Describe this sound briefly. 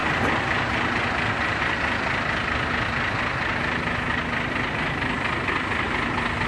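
Flatbed truck's diesel engine idling steadily.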